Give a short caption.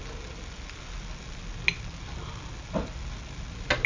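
About five faint, sharp ticks at irregular intervals from hot bear-fat cracklings draining in a mesh strainer over a glass jar, as the last fat drips through.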